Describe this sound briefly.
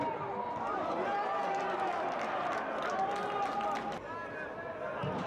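Footballers shouting and calling to each other during play, several voices overlapping.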